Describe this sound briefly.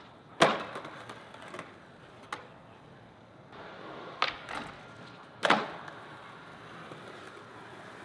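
Skateboard wheels rolling on concrete, broken by about eight sharp clacks of the board popping, striking a brick ledge and landing.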